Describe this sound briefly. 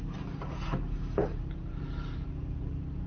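A watercolour brush set down on a ceramic paint palette with a couple of light clicks.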